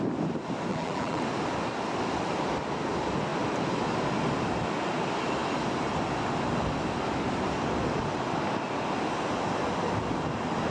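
Steady wind rushing over the microphone, an even noise with no distinct events.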